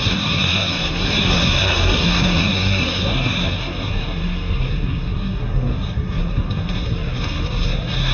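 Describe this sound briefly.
Ferrari 458 Spider's V8 engine running as the car drives, with heavy wind rushing over an exterior-mounted microphone.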